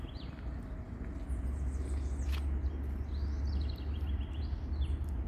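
Birds chirping in a wooded park, with two runs of quick repeated notes, over a steady low rumble.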